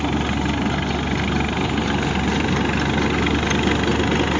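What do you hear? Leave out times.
Swaraj 744 XT tractor's three-cylinder diesel engine running steadily under load, driving a Gobind straw reaper that cuts wheat stubble and blows the chopped straw into a trolley; the engine and the reaper's working machinery run together without a break.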